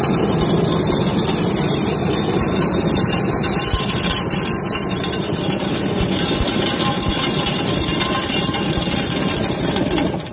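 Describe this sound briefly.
Axial SMT10 Grave Digger RC monster truck pulling a weighted sled across gravel at full throttle: its electric motor and drivetrain whine while the tyres churn and the sled scrapes the stones.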